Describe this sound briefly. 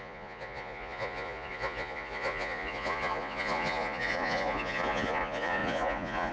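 Steam-hauled passenger train passing close by, with LMS Stanier Mogul 42968 and GWR Manor class 7812 Erlestoke Manor as banking engine: locomotive exhaust beats and wheels clattering over rail joints.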